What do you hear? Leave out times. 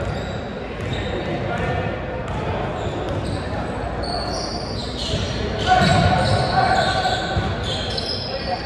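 Basketball being dribbled and bounced on a hardwood court, with many short high-pitched squeaks of basketball shoes on the floor, and players and spectators calling out, all echoing in a large gym.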